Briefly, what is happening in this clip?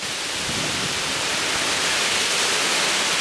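Heavy hurricane rain pouring onto dense tree foliage in gusting wind: a steady, dense hiss.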